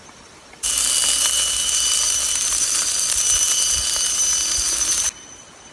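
Chicken and vegetable skewers sizzling and crackling on a charcoal grill, over a steady high ringing of forest insects such as cicadas. The sound cuts in about a second in and stops abruptly about four seconds later.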